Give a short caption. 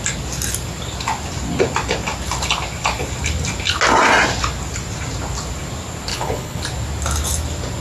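Eating sounds from someone eating fried noodles close to the microphone.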